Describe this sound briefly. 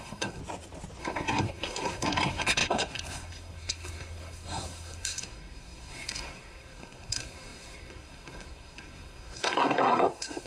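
Hands rubbing and scraping against the Renault Twingo's plastic dashboard trim, with scattered clicks and knocks.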